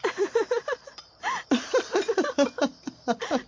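People's voices in short bursts at the table.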